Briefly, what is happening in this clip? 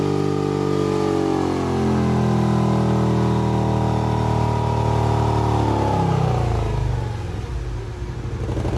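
Harley-Davidson Milwaukee-Eight V-twin, fitted with a Rocket 474 bolt-in cam and running through a 2-into-2 exhaust with louvered baffles, making a full-throttle pull on a chassis dyno. It idles.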